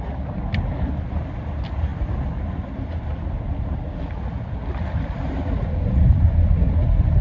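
Wind buffeting the microphone over a choppy sea: a steady low rumble that grows louder about five and a half seconds in.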